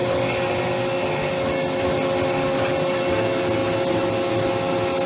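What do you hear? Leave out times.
Resemin Raptor 55 long-hole drill rig drilling with a 64 mm bit.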